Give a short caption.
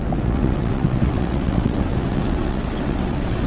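Steady low rushing of wind buffeting the microphone, mixed with the wash of the sea, with no distinct events.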